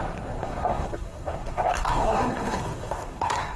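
T10 Torx screwdriver working at a stiff small screw in an instrument cluster housing: scattered clicks and ticks of the bit and handling, with a longer scraping stretch about halfway through as the screw resists turning.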